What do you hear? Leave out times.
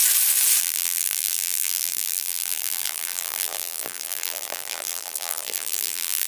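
Fat sizzling in a steel wok-style pan over a wood fire, stirred with a wooden spatula.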